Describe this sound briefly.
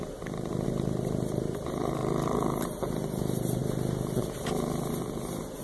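Domestic tabby cat purring steadily while being scratched under the chin.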